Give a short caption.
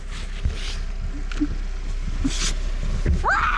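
A snow brush sweeping deep fresh snow off a car, heard as a series of swishes.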